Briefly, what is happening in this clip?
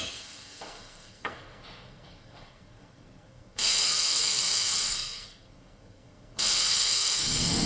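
A sharp click.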